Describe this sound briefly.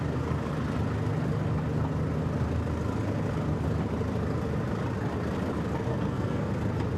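Class 20 diesel locomotive's English Electric eight-cylinder engine working hard under power, heard from a carriage behind it together with steady wheel and rail noise, echoing as the train runs through a tunnel.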